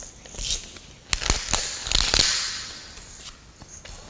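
A paper tissue being torn and crumpled in the hand: a run of sharp crackling snaps, the loudest near the middle, then a crinkle that fades away.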